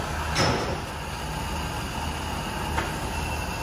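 Large kettle of water at a rolling boil for cooking shirasu, giving a steady rushing noise, with a loud whoosh about half a second in and a sharp click at about three seconds.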